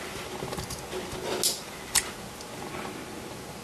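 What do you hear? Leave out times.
Small clicks and scratches of plastic and metal as a Hornby ringfield model-train motor is carefully pried apart by hand with a small screwdriver.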